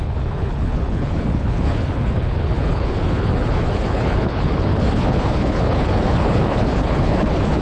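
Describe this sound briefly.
Wind rushing over the microphone of a camera mounted on a moving vehicle, mixed with road and tyre noise.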